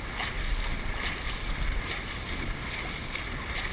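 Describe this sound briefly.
Dragon boat under paddle: a faint, steady wash of water along the hull and paddles, with a low wind rumble on the microphone.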